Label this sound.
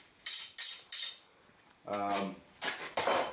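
metal scraping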